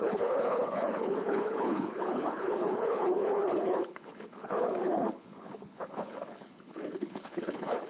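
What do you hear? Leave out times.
Hand ice auger cranked round.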